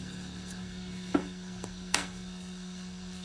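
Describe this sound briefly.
A steady low electrical hum, with four sharp clicks of small phone parts and tools being set down on a hard tabletop.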